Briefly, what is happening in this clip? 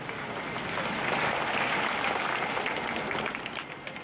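Wind band in a soft passage.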